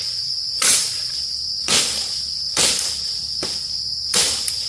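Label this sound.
tool strikes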